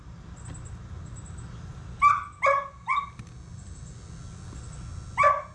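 A dog barking: three quick barks about one and a half seconds in, then two more near the end.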